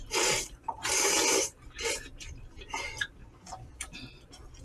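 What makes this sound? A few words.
noodle slurping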